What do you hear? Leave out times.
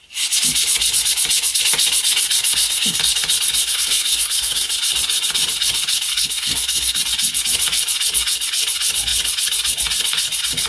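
Abrasive held against a pen blank spinning on a small lathe.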